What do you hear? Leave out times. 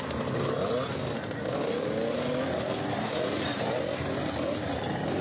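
Several small minicross motorcycle engines running together, idling and being blipped, their overlapping pitches rising and falling.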